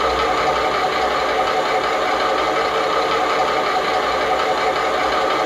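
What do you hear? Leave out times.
Sound decoder of a model BR Class 29 diesel locomotive playing a steady idling diesel engine through the model's speaker.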